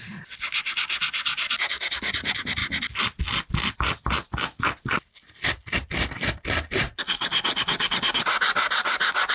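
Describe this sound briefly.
Metal insert of a Zippo lighter scrubbed by hand with an abrasive, in two long stretches of fast back-and-forth rubbing strokes. Between them come scattered clicks and taps of handling.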